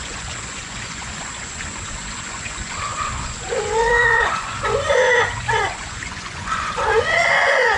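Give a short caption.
Shallow stream trickling steadily.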